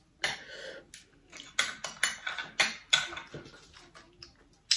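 Scattered light clicks and crackles of handling food at the table, about nine of them: a metal spoon and chopsticks working a raw oyster in its shell, then sprigs of fresh greens being picked apart.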